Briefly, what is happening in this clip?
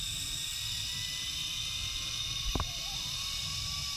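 Zipline trolley's pulley wheels running along the steel cable: a whine that climbs in pitch as the rider picks up speed.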